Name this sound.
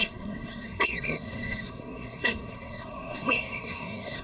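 falcon chick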